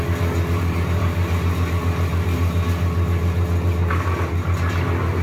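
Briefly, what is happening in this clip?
Wood chipper's engine running loud and steady, with an even rapid pulse.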